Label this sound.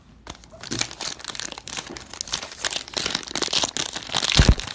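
card wrapper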